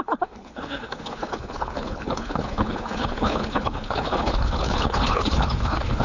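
Electric enduro mountain bike riding fast down a rough singletrack: tyres rattling over stones and roots, with the chain and frame clattering. The constant clicks ride over a low rumble that grows louder in the second half.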